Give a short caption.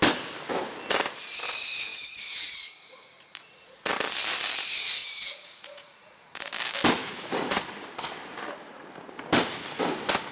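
High Rise 35-shot XL aerial firework cake firing.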